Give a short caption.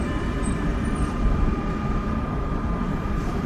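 Train running past: a steady low rumble with a held whine of several high pitches over it.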